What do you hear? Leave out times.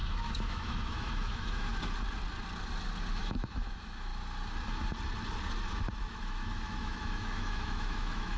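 Racing kart engine running hard, heard from a chin-mounted helmet camera with wind noise.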